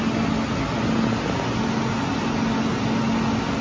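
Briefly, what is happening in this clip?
Cooling fans of an HPE ProLiant Gen10 rack server running steadily during setup: a continuous airy whoosh with a steady low hum underneath.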